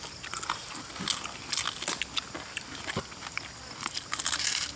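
Eating sounds: scattered crunches, crackles and clicks of people picking apart and chewing crispy battered fried tilapia with their hands. The sharpest crack comes about one and a half seconds in, with a quick cluster of crackles near the end.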